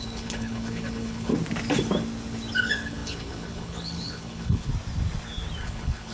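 Puppies playing, giving a few faint short high squeaks, with a few soft knocks, over a steady low hum.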